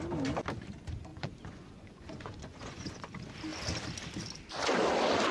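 Water sloshing and small knocks around a small boat, with a louder splashing rush about four and a half seconds in that lasts under a second.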